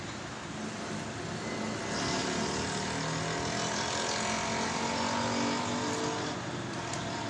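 Steady engine noise, a low drone with a faint pitched hum, growing slightly louder about one and a half seconds in and easing off near the end.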